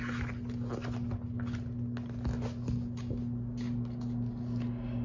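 Page of a picture book being turned by hand: a soft paper rustle with a few light taps, over a steady low hum.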